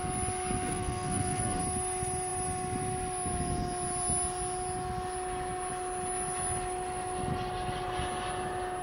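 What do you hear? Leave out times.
Twin electric ducted fans of an RC A-10 model in flight, running at a steady throttle: an unchanging tone over a rough rushing noise.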